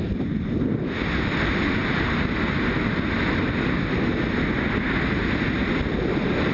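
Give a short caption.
Yamaha Ténéré motorcycle riding along a gravel track, heard mostly as a steady, heavy rush of wind over a helmet-mounted GoPro HD camera, with the engine running underneath.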